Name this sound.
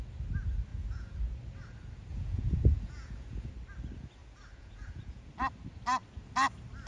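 goose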